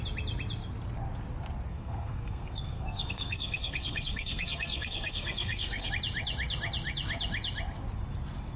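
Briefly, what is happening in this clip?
Wild birds calling with assorted short chirps and whistles.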